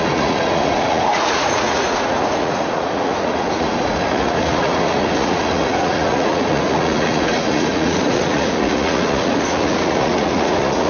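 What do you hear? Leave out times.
A freight train's string of empty tank cars rolling past close by, a steady, loud noise of steel wheels running on the rails.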